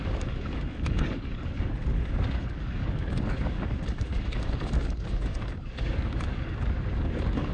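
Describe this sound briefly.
Mountain bike rolling fast over a rocky dirt singletrack, heard from a camera mounted on the bike: a steady rumble of tyres and wind on the microphone.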